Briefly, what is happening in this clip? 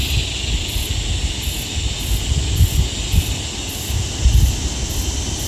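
Steady chorus of insects.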